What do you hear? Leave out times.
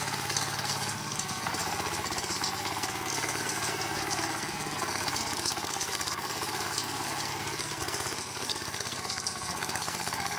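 Small diesel engine of a miniature water-pump model starting.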